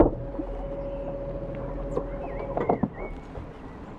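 Small electric motor of a children's electric ride boat running with a steady hum as the boat pulls away, opening with a knock; the hum cuts off near three seconds in.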